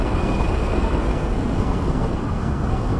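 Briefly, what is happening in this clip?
Loud, steady wind and road rush on the camera microphone of an Ultraviolette F77 electric motorcycle running at about 120 km/h, with a faint, steady high whine.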